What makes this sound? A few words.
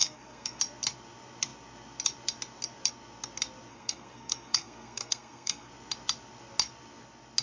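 spinning top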